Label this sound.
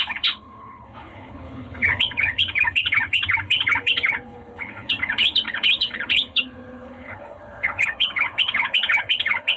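bulbul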